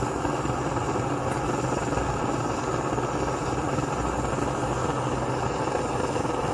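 Barthel petrol (benzine) camping stove burning at full power, its burner giving a steady, even rushing noise with a low hum underneath.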